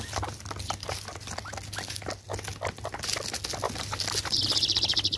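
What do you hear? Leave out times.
Helmeted guineafowl pecking birdseed off wooden stumps: a continuous rapid patter of beak taps and seed crunching.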